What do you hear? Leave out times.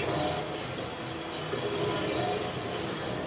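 Heavy-duty lathe turning a large metal workpiece, the cutting tool shearing metal off as it spins.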